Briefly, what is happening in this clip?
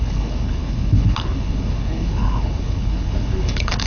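Wire strippers cutting and stripping black solid-core hookup wire.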